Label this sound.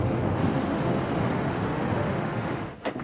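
ocean waves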